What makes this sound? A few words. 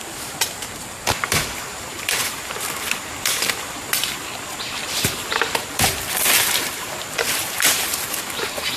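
chopping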